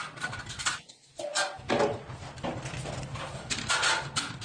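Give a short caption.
Light metal clicks and clatter as thin metal ceiling frame bars are handled and fitted overhead.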